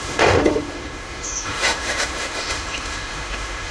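A large metal tray is struck, making one sharp clatter about half a second in and ringing briefly after it. A few fainter knocks and scrapes follow about two seconds in.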